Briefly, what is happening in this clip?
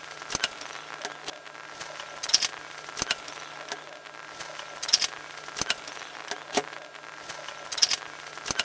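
Homemade drawing machine at work: its small electric motor hums steadily while the wooden-stick linkage holding the pencil clicks and rattles.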